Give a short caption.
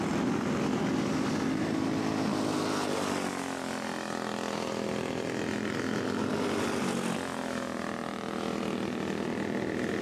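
Racing go-kart engines running hard on a dirt oval. Their pitch repeatedly falls and climbs again as the karts lap the track.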